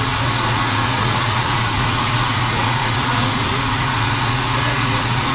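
Steady whooshing hiss of a hair dryer running in the background of a hair salon, with a low hum underneath.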